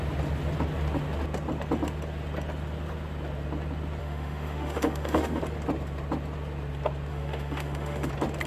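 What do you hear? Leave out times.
Truck engine pulling a steel drag along a dirt road.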